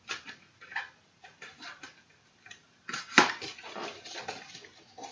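Cardboard CD sleeve and paper insert being handled and unfolded: scattered light taps and paper rustles, a sharper snap about three seconds in, and a longer rustle near the end as the insert is drawn out.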